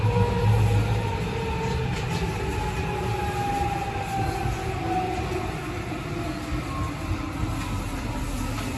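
Inside an electric commuter train car: steady running rumble with a whine from the traction motors that slowly falls in pitch as the train brakes into a station.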